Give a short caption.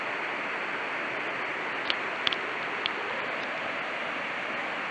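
Steady rush of a small waterfall falling down a rock face, with a few sharp clicks.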